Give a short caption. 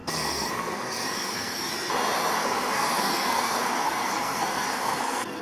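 Town street noise: a steady rush of traffic.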